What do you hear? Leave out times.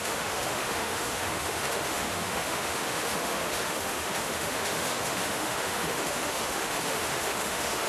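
Steady rain falling: an even hiss of many small drop hits that keeps the same level throughout.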